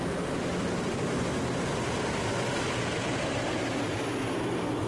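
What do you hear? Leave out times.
Amtrak passenger coaches rolling past close by: a steady, loud rumble of steel wheels on the rails.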